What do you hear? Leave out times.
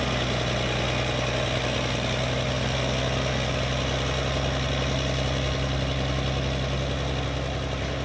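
Caterpillar D6D bulldozer's six-cylinder diesel engine running steadily under load as the dozer pushes wet clay.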